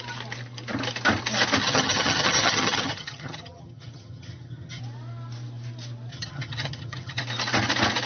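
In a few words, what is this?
sewing machine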